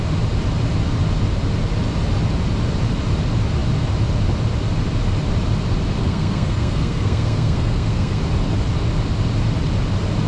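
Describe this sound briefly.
Airbus A320 cockpit noise in flight: a steady, low rushing of airflow and engine drone, even throughout with no distinct events.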